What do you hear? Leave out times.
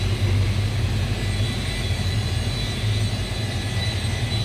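Handheld electric paint polisher running steadily while buffing a car's door panel: a constant motor whir with a thin high whine.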